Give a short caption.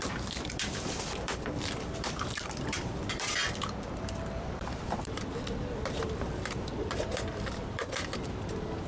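Eggs cracked one after another on the rim of a plastic tub, a scatter of sharp clicks.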